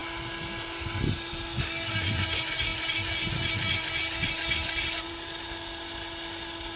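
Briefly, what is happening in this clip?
A Stihl 090 chainsaw's 137cc two-stroke engine running at a steady pitch in an Alaskan chainsaw mill while its chain rips a slab off a white oak log.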